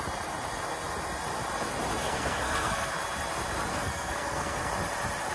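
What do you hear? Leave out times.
Steady rushing wind and tyre noise from riding an electric minibike on asphalt.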